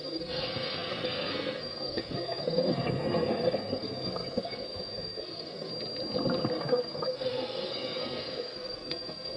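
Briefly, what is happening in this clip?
A scuba diver breathing through a regulator underwater: a hiss on each inhale.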